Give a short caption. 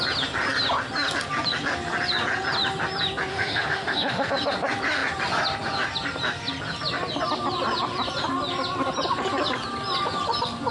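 A flock of young chickens clucking and peeping while they feed, with many short high peeps. Bursts of quick tapping come from beaks pecking feed from a plastic pipe trough.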